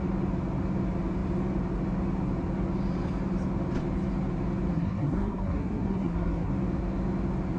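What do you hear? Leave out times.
Steady cabin noise inside a Boeing 737 in flight on its descent: an even drone of the jet engines and rushing air, with a constant low hum.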